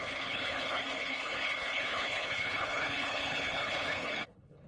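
Electric hand mixer whisking cake batter in a bowl: a loud, steady motor whine that climbs in pitch just after the start, then holds, and cuts off suddenly about four and a half seconds in.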